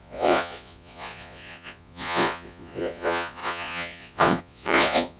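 Pieces of cardboard being handled and rubbed together: a run of short, noisy scraping strokes, the loudest about half a second in and again near the end.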